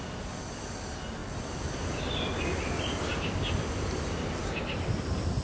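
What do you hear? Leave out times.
Steady low background noise of outdoor ambience.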